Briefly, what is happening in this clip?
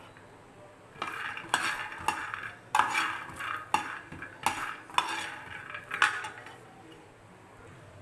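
Peanuts being roasted in a pan and stirred with a steel spoon.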